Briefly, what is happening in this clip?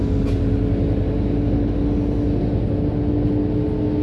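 Cabin noise of a Scania K230UB single-decker diesel bus under way: a steady engine and drivetrain rumble with a whine whose pitch drifts slowly.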